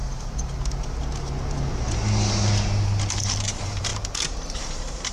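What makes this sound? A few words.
CD player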